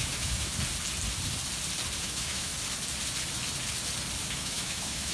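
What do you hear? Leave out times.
Steady rain pouring down in a thunderstorm, with a constant low rumble underneath.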